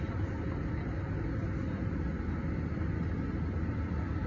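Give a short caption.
Steady cabin drone of an Airbus A320-232's IAE V2527-A5 turbofans in flight, heard from a window seat over the wing: a deep hum under a constant rushing noise.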